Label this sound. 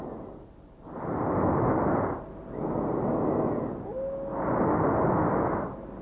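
installation soundtrack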